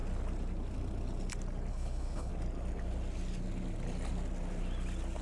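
Boat engine running steadily at low revs, a continuous low drone under wind and water noise. A single sharp click comes about a second in.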